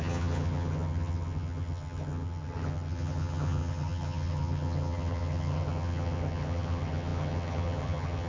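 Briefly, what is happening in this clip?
1944 Willys MB jeep's four-cylinder Go Devil flathead engine running steadily under way on a gravel dirt road, heard from the open cab.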